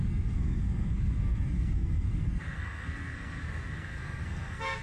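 A loud, low rumble, then from about halfway through, night street traffic with motorbikes passing. There is one short horn toot near the end.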